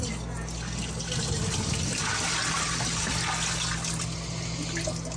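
Water being poured out of a plastic pet water fountain into a stainless steel sink, splashing loudest for a couple of seconds about halfway through, with a few light plastic knocks.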